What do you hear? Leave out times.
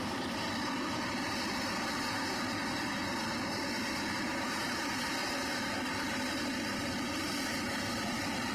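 AV-8B Harrier jump jet's Pegasus turbofan running very loud and steady low overhead: a harsh jet noise with several high whining tones held throughout.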